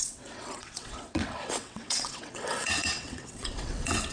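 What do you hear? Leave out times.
Metal and wooden spoons clinking and scraping against a glass dish and a ceramic bowl while soup is scooped out, with liquid dripping and splashing. The clicks come at irregular moments throughout.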